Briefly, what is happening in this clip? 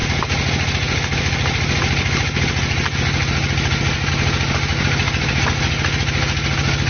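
Band sawmill's engine running steadily, a constant low drone that does not change.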